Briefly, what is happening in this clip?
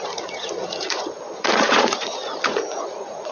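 Wood cracking and knocking: about a dozen irregular sharp cracks spread out.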